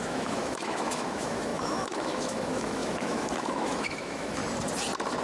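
Tennis rally on a hard court: the ball struck by rackets roughly every second and a half, with sneaker squeaks on the court surface and a low steady murmur from the crowd.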